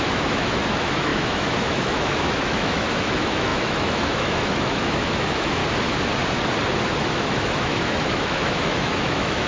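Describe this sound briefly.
Waterfall whitewater pouring over rock ledges: a steady, unbroken rush of falling water, heaviest in its low, full rumble.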